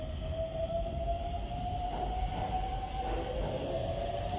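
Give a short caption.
Keikyu 600 series electric train pulling away from a station, its traction motors whining in a rising pitch over a low rumble.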